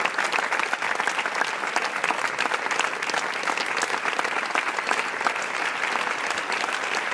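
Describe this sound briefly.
A large audience applauding: many hands clapping at once in a dense, steady crackle that keeps up without a break.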